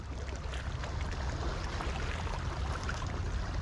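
Harbour water washing and lapping against sandstone rocks at the shoreline, a steady wash with a low rumble underneath.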